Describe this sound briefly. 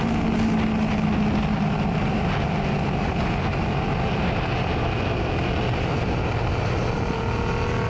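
Honda CB500's parallel-twin engine running hard on track, its pitch rising and falling in three slow swells as the bike accelerates and eases off through the corners, over a steady rush of wind and road noise.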